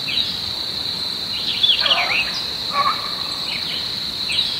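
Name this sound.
beagle pack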